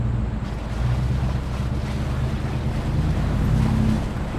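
Wind buffeting a hood-mounted GoPro's microphone as a Ford F-150 pickup drives along a muddy dirt track, with the truck's engine running underneath as a steady low hum.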